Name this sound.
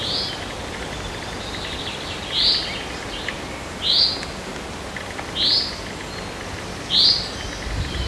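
bird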